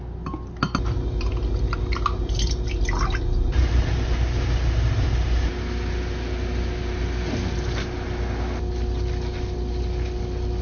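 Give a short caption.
Kitchen sounds in several short cuts. First a spoon stirs brown sugar into soy-sauce seasoning in a glass measuring cup, with drips and clinks.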